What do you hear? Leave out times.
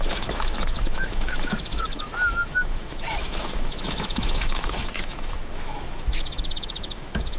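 Birds calling.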